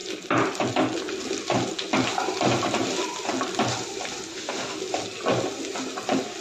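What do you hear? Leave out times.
Wooden spatula stirring and scraping a mix of fried pieces in a nonstick kadai, with a steady sizzle of ghee frying underneath.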